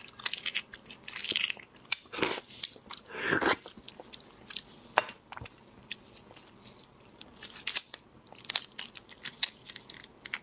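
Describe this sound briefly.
Close-miked mouth sounds of eating spicy roasted beef bone marrow.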